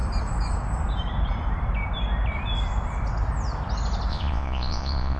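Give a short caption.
Several small songbirds chirping and singing, short varied phrases and trills throughout, over a steady low rumble.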